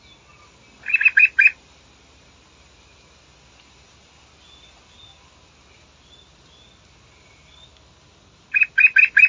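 Yellow-vented bulbul (trucukan) singing two short phrases of four quick notes each, about half a second in and again near the end. Faint, higher chirps sound between the phrases.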